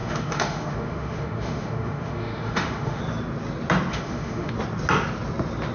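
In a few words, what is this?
spoon on pan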